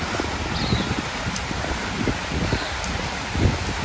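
Footsteps on a wet paved path, a series of soft low thumps, over steady wind noise on the microphone.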